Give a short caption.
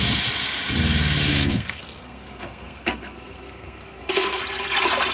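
Water running from a kitchen faucet into a plastic cup.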